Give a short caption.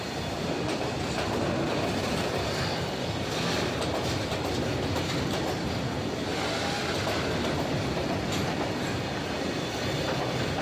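Freight train of oil tank wagons rolling past close by, its steel wheels running steadily on the rails.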